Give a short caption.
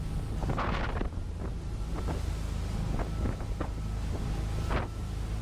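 A 27 Albemarle Express sportfishing boat under way at speed on open sea. Its engine drones steadily, wind buffets the microphone, and water rushes and splashes against the hull in surges several times.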